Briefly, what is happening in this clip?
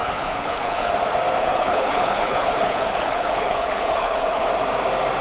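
Semi truck's diesel engine running steadily while pulling a loaded eight-axle oil tanker grossing about 145,000 lb, heard close from the hood.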